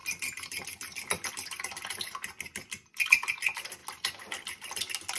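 A fork whisking two beaten eggs in a bowl, the tines striking the bowl in a fast run of light clicks, with a brief pause about two and a half seconds in.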